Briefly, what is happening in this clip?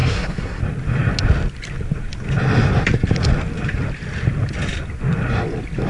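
Double-bladed kayak paddle dipping and pulling through the water, with splashing and dripping from the blades, over a low rumble of wind on the microphone.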